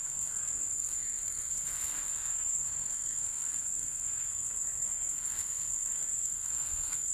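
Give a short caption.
Steady, high-pitched chorus of insects trilling without pause.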